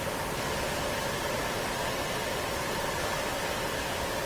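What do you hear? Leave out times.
Steady background hiss of room tone, with no distinct sound standing out.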